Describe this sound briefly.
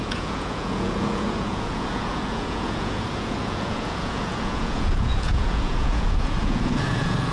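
Steady road traffic noise.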